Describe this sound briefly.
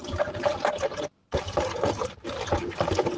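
Hands washing a clear plastic container in a kitchen sink: water sloshing and the plastic rubbing and knocking against the sink in irregular bursts.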